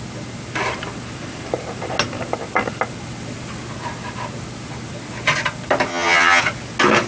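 Light clicks and taps of a small die-cast metal model airliner being handled and set down on a desk. Near the end come a brief rustle and two sharper knocks.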